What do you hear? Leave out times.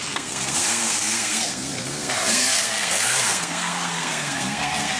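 Several small two-stroke MZ motorcycles racing on a dirt track, their engine notes overlapping and repeatedly rising and falling as the riders rev through corners and jumps.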